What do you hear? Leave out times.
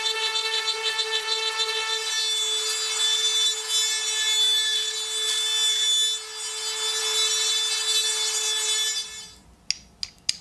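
Handheld rotary tool running with a steady high whine as its small burr grinds a recess into an antler knife-handle scale, with a rasping grind over the whine.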